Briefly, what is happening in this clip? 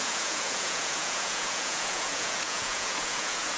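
Ocean surf breaking and washing in the shallows, a steady rushing noise.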